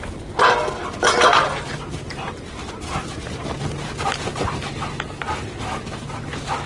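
A Siberian husky and an Alaskan malamute playing rough in snow: two short, loud dog vocalisations about a half and one and a half seconds in, then panting and scuffling.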